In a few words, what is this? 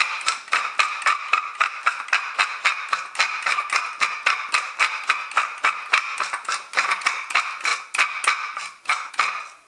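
pepper mill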